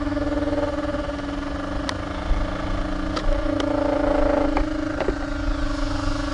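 Steady electric hum from an Arrma Typhon 6S brushless RC buggy powered up and sitting still, holding one pitch, with a few faint ticks.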